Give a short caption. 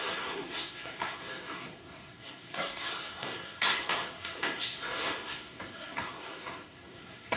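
A person doing burpees on a gym floor: a string of short thuds and knocks from hands and feet meeting the floor.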